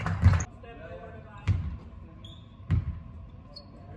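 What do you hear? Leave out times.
Basketball bouncing on a hard indoor court floor during a game, in sharp repeated knocks.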